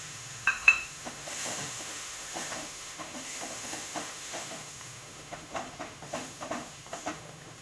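Wooden spatula stirring and scraping cream into a thick masala gravy in a steel kadhai, the gravy sizzling faintly. Two sharp clinks about half a second in, then many short scraping strokes toward the end.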